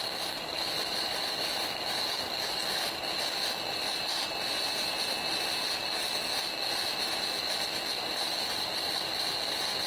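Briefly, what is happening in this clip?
A small 12-volt smoke generator running steadily: a constant high-pitched whir with a thin whine, and fine crackling throughout as it puts out smoke.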